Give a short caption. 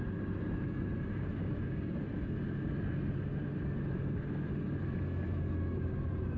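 Yamaha four-stroke snowmobile engine running steadily at trail speed, heard from the rider's seat.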